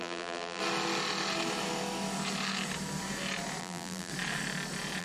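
Hand pin vise turning a fine drill bit through a small plastic part: faint scraping, in short spells, over a steady low hum.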